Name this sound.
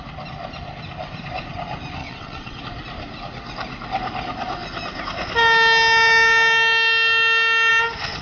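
diesel locomotive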